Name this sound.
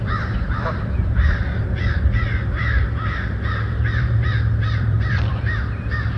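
bird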